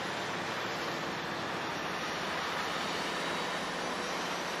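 A semi-truck with two flatbed trailers drives past, its diesel engine and tyres making a steady rumble and road hiss.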